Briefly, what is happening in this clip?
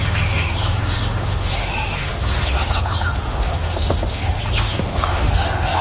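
Ducklings peeping.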